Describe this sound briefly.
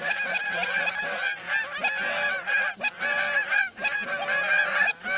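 A flock of Canada geese honking, many calls overlapping.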